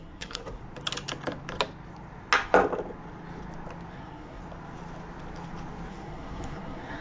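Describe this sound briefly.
Rapid light clicking as the nut on an Evolve GTR electric skateboard's motor-cable connector is turned by hand to undo it.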